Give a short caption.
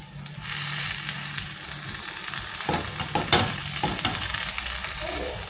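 A folded, cheese-filled tortilla sizzling as it fries in fat in a frying pan.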